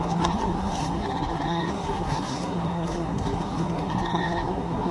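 Handheld pinpointer probe sounding a steady high beep as it is worked in the dug hole, signalling buried metal close by. The beep comes in two short stretches, about a second in and about four seconds in, and starts again at the very end. Under it are faint scrapes of fingers in the soil and a steady background noise.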